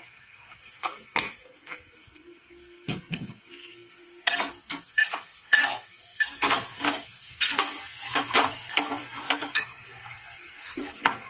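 Metal kitchenware clinking and clattering: a steel ladle, spice containers and steel bowls knocking against a cooking pot on a gas stove, in a busy run of sharp clinks through the middle.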